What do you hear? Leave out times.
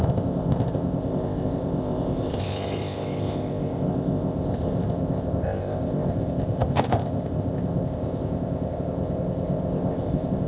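Wind rushing over the microphone of a bicycle-mounted camera, with tyres rolling on wet tarmac, as a cyclocross bike rides at about 15 to 18 mph. The noise is steady and low.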